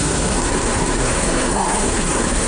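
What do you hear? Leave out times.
Steady street-traffic noise from outside, with chicken pieces sizzling on a charcoal barbecue grill.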